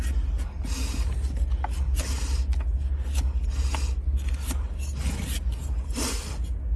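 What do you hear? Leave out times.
A broad flat hoof-paring blade shaving horn off a donkey's hoof, in repeated short scraping strokes, over a steady low rumble.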